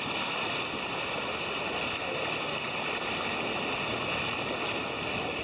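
Sailing yacht under way at sea: a steady, even rush of water along the hull.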